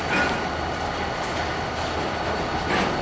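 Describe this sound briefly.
Diesel-hauled container freight train rolling slowly past: a steady rumble with high, held wheel-squeal tones and occasional clacks of wheels over rail joints.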